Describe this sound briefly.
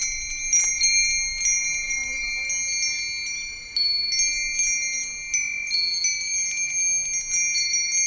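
Five Japanese fūrin wind chimes ringing together in the breeze: Myochin iron fire-chopstick chimes, Nambu cast-iron bells, Nousaku and sanukite chimes. Frequent light strikes over long, bright, high bell tones that ring on and overlap.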